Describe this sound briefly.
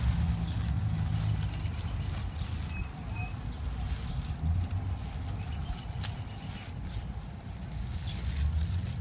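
Dry leaves rustling and crackling in irregular clicks over a low rumble, with a few faint bird chirps.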